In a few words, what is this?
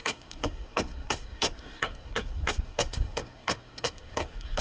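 hatchet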